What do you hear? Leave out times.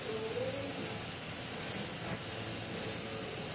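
Gravity-feed paint spray gun on compressed air, spraying paint onto a car body in a steady hiss.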